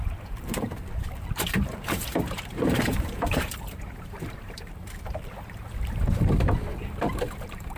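Wind buffeting the microphone on an open boat, with scattered knocks and rattles as a net-covered iron-frame fish trap is handled and shifted on board. The wind rumble swells louder about six seconds in.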